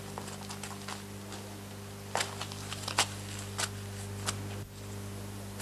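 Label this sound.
dry leaves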